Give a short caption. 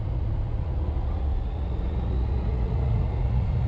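Motorcycle engine running at low town-riding speeds, heard on board the bike: a steady low engine note that rises and falls gently with the throttle.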